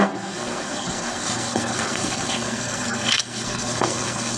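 Chili simmering in a pot on a gas stove: a steady hiss with a low hum under it. A loud sharp knock comes just after the start, and two lighter knocks follow later as a wooden spoon goes into the pot to stir.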